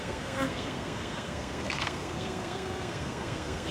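A flying insect buzzing nearby, a low wavering hum that is clearest in the second half. A brief sharp sound comes about two seconds in, and a few faint high chirps are heard.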